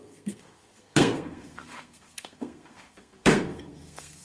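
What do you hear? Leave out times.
Hinged cabinet doors of an old 3D Systems V-Flash 3D printer being shut by hand.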